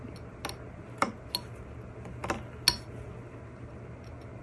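Carving knife cutting into a wooden hiking stick: a handful of faint, sharp clicks at irregular intervals, most in the first three seconds, as the blade bites into wood that is hard to carve.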